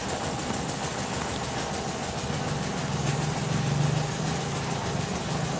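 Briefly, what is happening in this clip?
Flour mill (chakki) running with a steady drone.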